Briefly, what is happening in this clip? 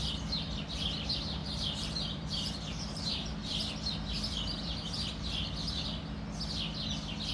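Birds chirping continuously, many short high chirps overlapping with no break, over a steady low hum.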